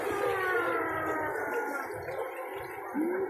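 A muffled human voice making drawn-out sounds that slide slowly down in pitch, then a short rise and fall in pitch near the end.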